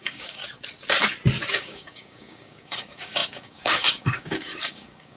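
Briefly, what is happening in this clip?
Trading-card packaging being torn open by hand.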